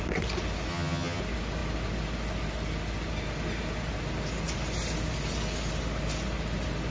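Portable tyre inflator's hose chuck being fitted onto a car tyre valve: a sharp click just under half a second in, then short hisses of escaping air about halfway through, over a steady low hum.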